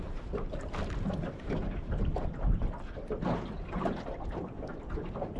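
Wind buffeting the microphone and choppy sea slapping against a small aluminium boat's hull, with irregular knocks and splashes.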